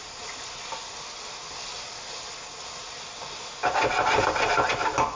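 Pieces of squid with mushrooms and garlic frying in olive oil in a saucepan, a steady sizzle while the squid is just turning colour. About four seconds in, stirring with a wooden spoon makes the sizzle louder and crackly, with scrapes and knocks of the spoon in the pan.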